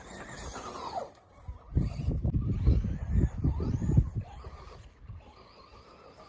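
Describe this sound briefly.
Electric RC car's motor and drivetrain whining, its pitch rising and falling again and again as the car accelerates, spins and slows with tape-wrapped rear wheels sliding on grass.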